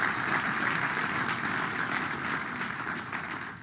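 Large audience applauding, many hands clapping in a dense, even patter that dies away near the end.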